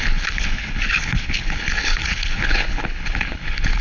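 Mountain bike ridden down a snowy forest trail: a steady tyre hiss on snow with many small clicks and rattles from the bike, and one sharp knock about a second in.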